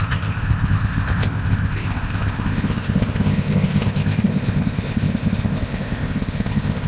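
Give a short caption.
Petrol turf cutter running as it cuts a strip of lawn.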